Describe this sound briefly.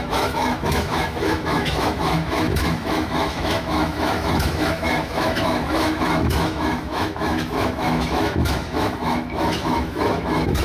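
A 50 hp Fairbanks Morse Type N horizontal stationary gas engine running. Its crank and valve gear clatter steadily.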